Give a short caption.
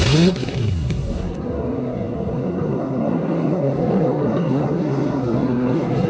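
High-performance powerboat engines.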